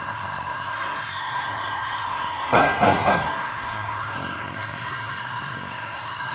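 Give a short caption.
Electric hair clippers buzzing steadily, fitted with a 1/2 guard and the blade lever open, as they fade hair on the sides.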